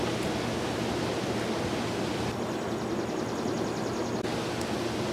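Steady hum of honeybees around an open top-bar hive, mixed with an even outdoor hiss.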